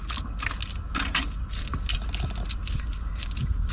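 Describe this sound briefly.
Wet clay mixed with straw being pressed and smeared by hand onto the inside wall of a metal barrel stove: soft squelches with scattered small clicks and crackles over a steady low rumble.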